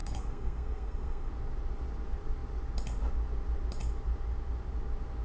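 Three faint computer mouse clicks: one just after the start, then two about a second apart past the middle, over a faint low hum.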